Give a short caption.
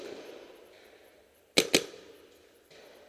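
Paintball marker firing close by in rapid strings.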